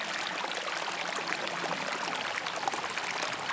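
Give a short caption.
Small, shallow brook running over stones, a steady rush of trickling water.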